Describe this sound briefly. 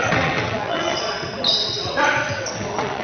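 Basketball game in a gym: the ball bouncing sharply and often on the hardwood floor, mixed with players' voices and calls, all echoing in the large hall.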